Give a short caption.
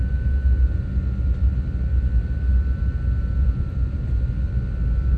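Jet airliner cabin noise while taxiing after landing: a steady low rumble with a thin engine whine at idle, its pitch sinking slightly over the stretch.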